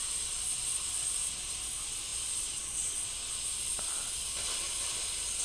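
Dental handpiece spinning a finishing bur against a new composite filling, a steady high hiss, while the filling's biting surface is shaped.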